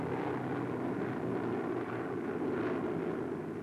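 Engines of four-engine propeller bombers droning steadily in flight.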